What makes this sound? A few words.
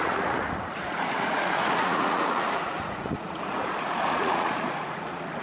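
waves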